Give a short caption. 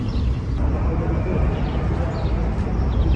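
Small birds chirping in street trees over steady outdoor street noise.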